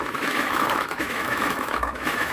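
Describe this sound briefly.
Crispy fried karak (dried-rice crackers) tumbling from a plastic bowl into a plastic box, pushed along by hand.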